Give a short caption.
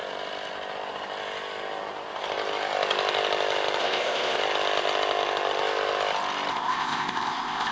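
Gas chainsaw with a long bar cutting into the base of a large tree trunk during a felling cut. The engine runs under load and rises and dips in speed.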